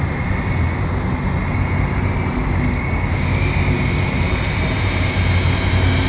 Hutan Rekreasi, Melaka, Malaysia - Dusk Chorus at Recreational Forest
Dusk chorus. In the background is the busy road nearby the recreational forest entrance. People are leaving as its approaching dark.